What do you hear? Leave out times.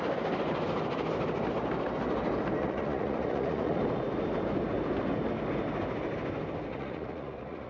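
Gresley A4 Pacific steam locomotive 60009, a three-cylinder engine, passing under steam with its support coach.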